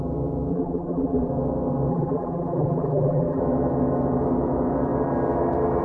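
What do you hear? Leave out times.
Large gongs, a 32-inch Sound Creation Earth gong and a 28-inch Planet Jupiter gong, played with mallets in a continuous wash of overlapping, sustained tones.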